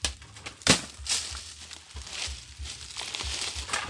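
Dry coconut-palm fronds rustling and crackling as a long wooden pole is pushed up among them toward a coconut bunch, with a few sharp knocks, the loudest about a second in.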